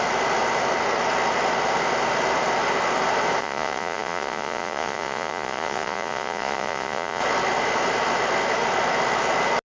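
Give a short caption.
A chiller running: a steady mechanical hum and hiss with a thin, steady whine.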